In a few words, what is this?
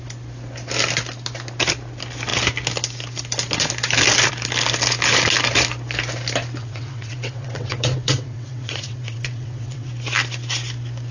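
plastic packaging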